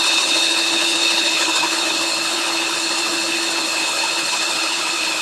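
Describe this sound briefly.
Kobalt cordless hammer drill in drill mode on speed 1, running steadily under load as a spade bit bores into a wooden beam: a steady motor and gearbox whine.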